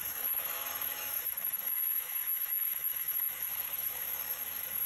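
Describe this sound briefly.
Electric rotary hammer with a chisel bit chipping out the concrete floor around a drain pipe, its motor running steadily with a hammering rattle.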